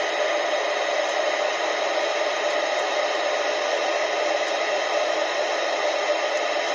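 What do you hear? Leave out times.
Steady hiss of static from the Team Euro 3004UK CB radio's speaker, the receiver open with no station coming through while it steps through the channels.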